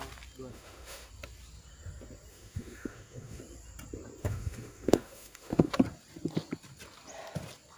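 Hoes chopping into and dragging through a heaped mix of soil, compost and cocopeat, with irregular sharp knocks of the blades from about halfway on. Faint voices at the start.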